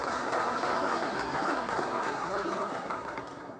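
Audience applauding in a hall: a dense clatter of many hands clapping, at its fullest in the first half and slowly dying away toward the end.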